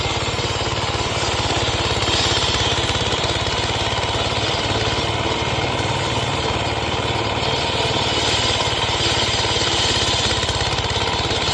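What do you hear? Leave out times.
Asphalt road saw driven by a single-cylinder Dongfeng diesel engine, running steadily under load as its blade cuts through asphalt.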